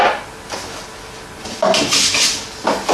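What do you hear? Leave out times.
Boxes and packaging being set down on a shelf and pushed into place: about five sharp knocks with brief scraping.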